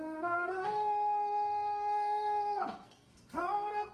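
A person singing without words, climbing in small steps to one long held note that drops off near three seconds in. Another sung phrase starts just before the end.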